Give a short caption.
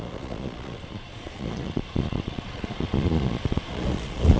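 Wind buffeting an outdoor microphone.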